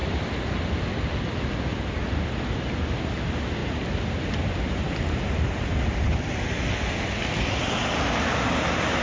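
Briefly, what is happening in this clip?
Floodwater of the River Des Peres rushing and churning through its concrete channel, a loud steady noise of water at flood flow.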